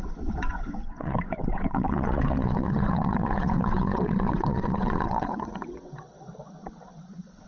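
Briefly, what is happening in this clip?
Open-circuit scuba breathing heard underwater.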